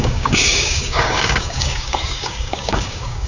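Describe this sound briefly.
Scattered handling noises.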